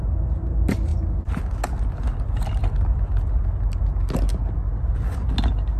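Gloved hands handling gear, ending at a backpack's straps and buckles: scattered small clicks and rustles over a steady low rumble.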